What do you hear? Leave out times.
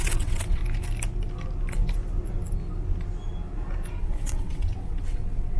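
Steady low drone of the ferry's machinery inside the ship.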